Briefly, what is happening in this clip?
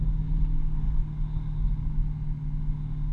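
Dodge Challenger SRT Hellcat's supercharged 6.2-litre HEMI V8 revving hard under acceleration.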